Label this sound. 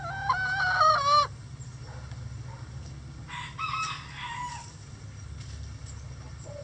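rooster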